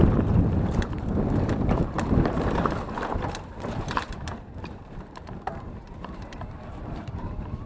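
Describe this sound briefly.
Mountain bike riding a dirt singletrack: wind buffeting the microphone, with tyres crunching over dirt and stones and the bike rattling over bumps.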